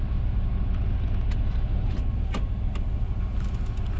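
Vehicle engine idling steadily, heard from inside the cab, with a few light clicks and a sharper tick about two and a half seconds in.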